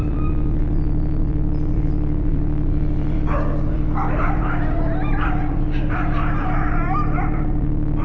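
Dogs yelping and barking in repeated bursts over a steady low hum, the dog sounds starting a little before halfway through.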